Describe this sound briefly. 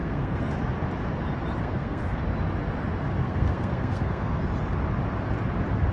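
Steady city background noise: a low rumble of traffic, with no distinct events standing out.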